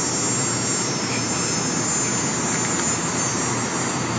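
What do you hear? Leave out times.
Steady high-pitched buzz of summer backyard ambience, with no clear breaks or strokes.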